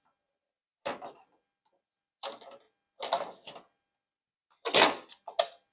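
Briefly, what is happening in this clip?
Rear-glass trim molding of a 1981 Corvette being pried off its retaining clips by hand and with a hook tool. Irregular short scraping and clicking noises come in about seven separate bursts with pauses between.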